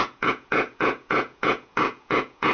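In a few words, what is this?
hammer and chisel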